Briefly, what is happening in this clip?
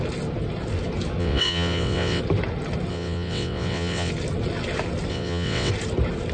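Crab cake mixture being stirred and folded with a metal spoon in a glass bowl: soft wet squishing, with sharp clinks now and then where the spoon strikes the glass.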